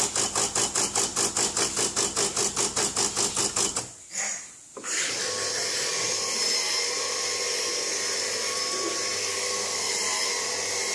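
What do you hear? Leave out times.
Nescafé Gold MyCafe coffee machine working.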